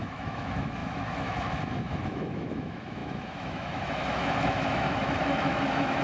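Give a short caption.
TU7A narrow-gauge diesel locomotive's V12 diesel engine running as it hauls a passenger coach.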